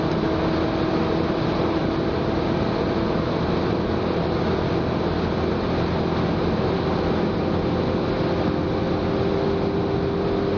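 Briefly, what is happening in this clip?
Car accelerating steadily at high speed, heard from inside the cabin: the engine note rises slowly and evenly over a constant rush of wind and tyre noise.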